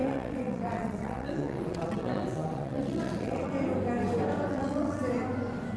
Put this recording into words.
ambiente zur eröffnungsvernissage der galerie schmidla, gesprächsfetzen von gästen, schritte, vermischt mit den klängen einer videoinstallation von egbert mittelstädt, soundmap nrw - social ambiences - sound in public spaces - in & outdoor nearfield recordings